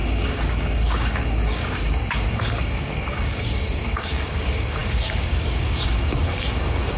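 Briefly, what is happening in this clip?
Cicadas in the surrounding pines buzzing in a steady high chorus.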